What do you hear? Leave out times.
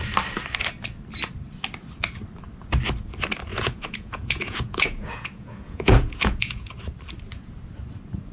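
Cardboard product box being handled and opened on a wooden desk: scattered taps, scrapes and tearing of the packaging.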